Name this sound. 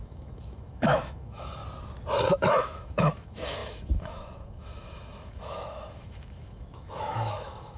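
human breathing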